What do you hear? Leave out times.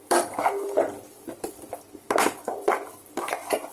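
Hands mixing pieces of marinated pork in a plastic food tub: irregular wet squishes and light knocks and clicks of the tub. A faint steady hum comes and goes in the background.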